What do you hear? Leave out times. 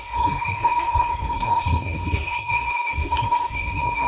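Bells on a grazing herd of goats clinking and ringing continuously and irregularly, with gusts of low rumble underneath.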